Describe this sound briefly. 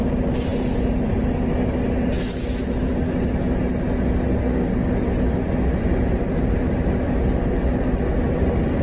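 KAI diesel-electric locomotive running with a steady heavy engine drone as it pulls its train slowly through the station past the camera.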